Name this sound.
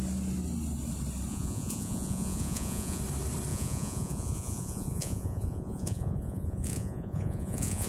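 car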